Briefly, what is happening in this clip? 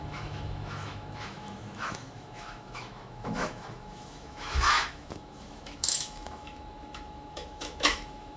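Hand-handling noises.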